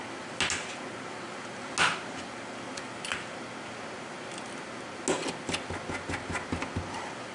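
Light clicks and taps of a metal tool on a smartphone's opened internals: three separate clicks, the second the loudest, then a quick run of small ticks, before the sound cuts out near the end.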